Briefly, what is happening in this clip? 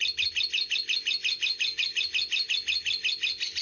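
Lovebird singing its long 'ngekek' chatter.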